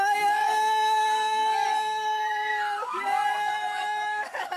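A man screaming in celebration: one long held yell of about three seconds, then a second held yell of over a second, followed by shorter shouts. Near the end a single sharp click, after which the sound cuts off.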